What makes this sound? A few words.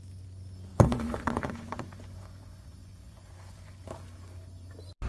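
car tyre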